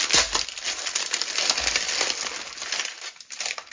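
Foil-lined plastic bag crinkling and crackling as it is handled and its contents are pulled out. There is one sharp crackle right at the start, then the crinkling thins out toward the end.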